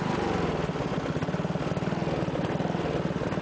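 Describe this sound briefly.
1986 MTD Coast to Coast lawn tractor's 11 hp Briggs & Stratton engine running steadily after a cold start.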